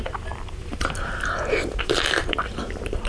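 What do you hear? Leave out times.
Close-miked chewing of rotisserie chicken, with many small crunching clicks throughout.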